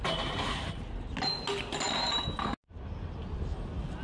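A BMX bike landing a jump down a concrete stair set: a burst of impact and tyre noise just after the start, then a run of metallic clinks and rattles from the bike, over crowd noise.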